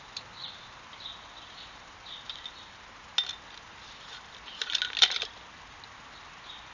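A sharp clink about three seconds in, then a quick cluster of clinks and rattles about four and a half seconds in: sticks and hard treats knocking in and against a Kerplunk feeder pipe as a red fox works at it.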